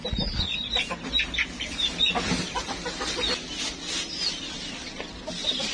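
Hens clucking in short high calls, over rustling and a few light knocks at a wooden feed trough as chopped green fodder is handled.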